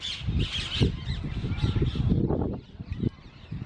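A flock of birds perched in a bare tree, calling repeatedly in short high notes, over a low rumble that fades near the end.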